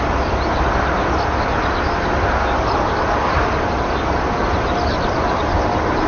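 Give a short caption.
Distant Airbus A340-600 on its takeoff roll.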